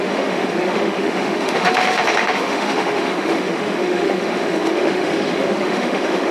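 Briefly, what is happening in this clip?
Cabin noise inside a Boeing 767-300 taxiing on the ground: a steady engine and airflow hum, with short rattles several times as the airliner rolls along the taxiway.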